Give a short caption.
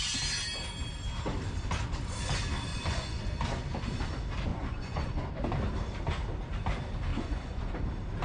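Freight train's covered wagons rolling past close by: a steady heavy rumble of steel wheels on rail with repeated clatter over rail joints.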